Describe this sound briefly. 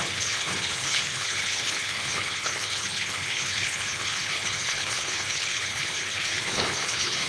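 Eggplant and minced pork sizzling as they stir-fry in hot oil in a metal pot, a steady even hiss.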